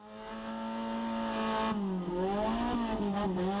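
Racing car engine running at high revs, fading in quickly and holding a steady pitch, then dipping and climbing again twice in the second half as the revs fall and rise.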